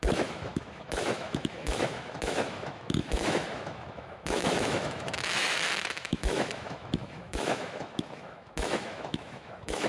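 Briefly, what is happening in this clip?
Fireworks display.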